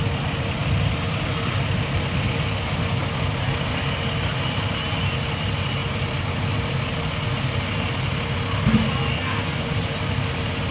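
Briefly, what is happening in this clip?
Fire trucks' diesel engines running steadily to drive their water pumps.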